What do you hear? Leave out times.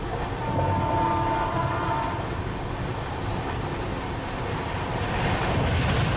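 Double-decker express train running, heard by the coach door: a steady rumble of wheels on the rails with clickety-clack over the joints.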